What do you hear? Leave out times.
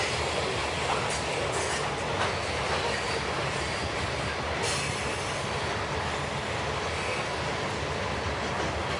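Loaded covered hopper cars of a long freight train rolling past: a steady rumble and rail noise with wheels clicking over the rail joints.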